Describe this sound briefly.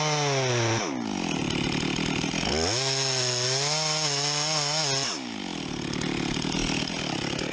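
Stihl MS 362 two-stroke chainsaw with a 50 cm bar sawing into a spruce trunk at full throttle, the engine pitch dropping and wavering under load through long cuts.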